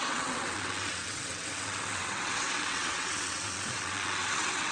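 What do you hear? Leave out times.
Electric single-disc rotary floor scrubber running with a steady motor hum while its brush swishes through soapy foam on a rug.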